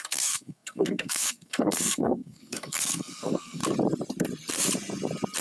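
Cordless impact wrench running in several short rattling bursts as bolts on a kuliglig hand tractor's gearbox housing are worked.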